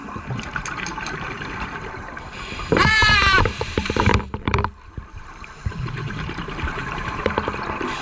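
Underwater scuba sound: regulator bubbles gurgling steadily, broken about three seconds in by one loud, wavering honk of about half a second from a diver's underwater signalling horn, the divemaster's alert for the group to move away from the moray eel. A couple of sharp clicks follow.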